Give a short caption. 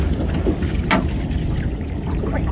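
Water lapping and trickling against the hull of a small aluminum boat.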